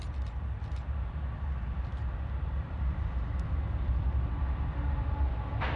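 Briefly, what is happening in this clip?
A pair of GE diesel locomotives hauling an intermodal freight train: a low engine rumble that grows louder as the train comes closer.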